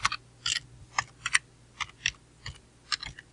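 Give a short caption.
Typing on a computer keyboard: quick runs of keystrokes.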